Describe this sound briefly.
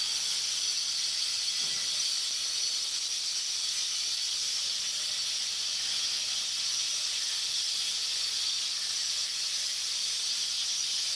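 Steady, loud hiss, strongest in the upper range.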